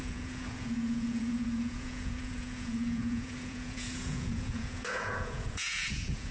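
Cylinder flanging machine running with a steady hum that comes and goes. In the second half come a sharp clank and three short hisses of air, the loudest near the end, as its pneumatic cylinders vent.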